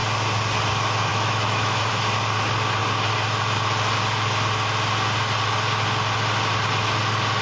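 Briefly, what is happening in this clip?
Combine harvester running steadily under harvest load: a deep, even engine drone over a wash of threshing and chaff-spreading noise.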